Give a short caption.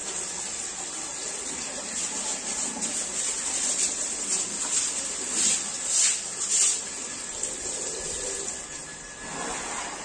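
Tap water running steadily, with a steady hiss, as a bucket fills, while the floor is scrubbed by hand.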